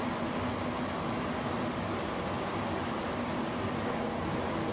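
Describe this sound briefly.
Montreal Metro AZUR rubber-tyred train running through a tunnel, heard from inside the car as a loud steady rush.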